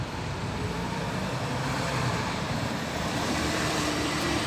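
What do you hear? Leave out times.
Mercedes-Benz Citaro G C2 articulated city bus driving past close by.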